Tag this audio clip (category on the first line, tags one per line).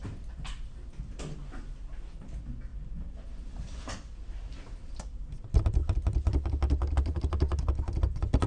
Soundscapes > Indoors
class
college
school